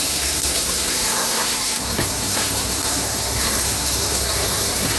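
Batter fritters frying in hot olive oil, giving a faint sizzle with a few small ticks scattered through it.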